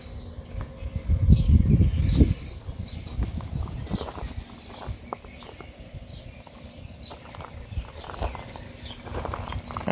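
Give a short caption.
Footsteps crunching on gravel as someone walks slowly around, with scattered light clicks.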